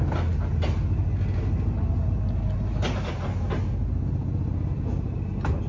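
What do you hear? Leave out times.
Motor vehicle running with a steady low engine rumble and scattered knocks and rattles.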